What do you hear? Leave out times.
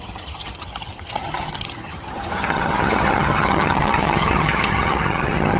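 Hyundai Verna sedan driving on a rough mountain road, its engine running.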